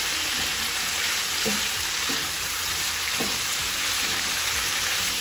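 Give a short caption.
Goat tripe and sliced onions sizzling steadily in hot oil in a frying pan while being stirred with a wooden spatula.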